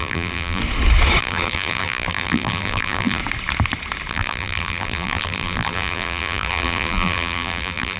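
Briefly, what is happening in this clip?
Fast-flowing floodwater rushing, sloshing and gurgling right at the camera, which sits at the water's surface, with dense sharp ticks of water and rain drops striking the camera housing. The rush of water swells louder several times.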